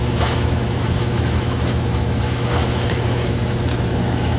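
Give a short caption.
Tarot cards being handled and moved from the front of a small deck to the back.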